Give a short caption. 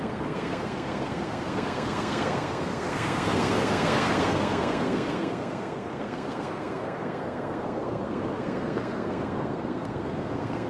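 Ocean surf washing onto a sandy beach, a steady rush of water.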